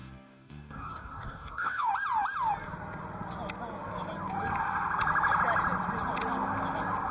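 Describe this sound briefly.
Emergency-vehicle siren: a few slow wailing sweeps.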